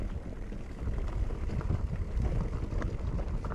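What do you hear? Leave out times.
Wind buffeting the microphone over the continuous rumble of a mountain bike riding a rough trail, with frequent small rattles and knocks from the bike.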